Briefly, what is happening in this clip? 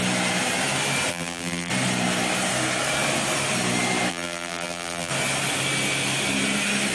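Dyson DC40 upright vacuum cleaner running on max suction as it is pushed over carpet: a steady rush of air with a low motor hum that wavers in and out.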